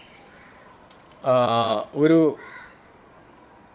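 A man's voice: a long drawn-out 'aah' about halfway through, then a short word, over a low steady outdoor background.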